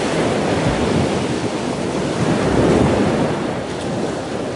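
Sea water washing and surging in slow swells, rising to a louder surge about three seconds in.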